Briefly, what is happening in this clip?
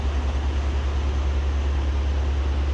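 Subway track geometry car standing at a platform with its onboard machinery running.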